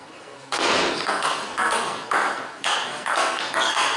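Table tennis rally: the celluloid ball clicking sharply off bats and table in a quick, even exchange of about four hits a second, starting under a second in, each click ringing briefly in the hall.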